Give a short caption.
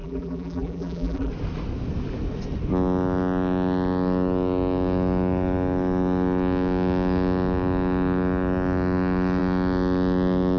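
Celebrity Apex cruise ship's horn giving two long, deep blasts as the ship departs port.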